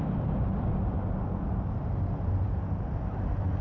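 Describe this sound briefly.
A steady low mechanical hum and rumble, like an engine or machinery running at a distance.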